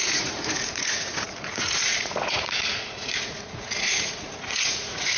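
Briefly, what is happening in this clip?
Salt being sprinkled by hand over sliced aubergines in a colander: a series of faint, short, gritty rustles as the grains are rubbed between the fingers and fall onto the slices.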